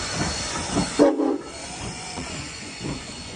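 Norfolk & Western 475, a 4-8-0 steam locomotive, rolling slowly past with a steady steam hiss and irregular knocks from its wheels and running gear. About a second in, a short toot of its steam whistle.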